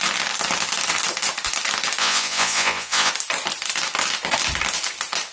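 Fresh curry leaves and crushed garlic sizzling and crackling in hot coconut oil, with many quick pops over a steady hiss, thinning a little toward the end.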